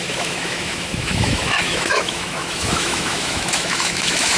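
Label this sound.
dog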